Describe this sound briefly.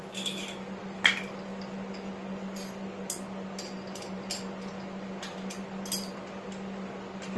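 Small loose metal parts, washers and bolts, clinking as they are picked up and set down on a concrete floor: scattered single clinks.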